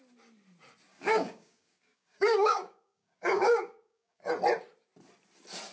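Young Alaskan Malamute barking four times, short play barks about a second apart, directed at a cat it is trying to get to play. A short hiss follows near the end.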